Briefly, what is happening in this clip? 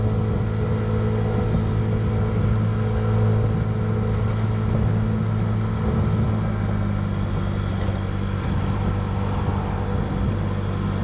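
2007 Honda Ruckus scooter's 49cc four-stroke single-cylinder engine running steadily under way.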